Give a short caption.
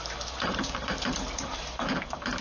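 Wooden spoon knocking and tapping against the side of a metal pot as a spoonful of cold cooked rice is shaken off into broth. A quiet moment comes first.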